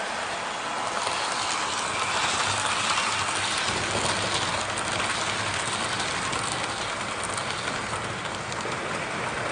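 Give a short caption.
HO-scale model train running along the layout's track: the Roco NS 1100 electric locomotive and its coaches give off a steady whir and a fine rattle of small wheels on the rails.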